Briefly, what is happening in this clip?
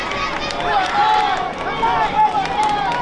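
Several voices calling out across an open soccer field during play, overlapping and without clear words, with a murmur of spectators behind.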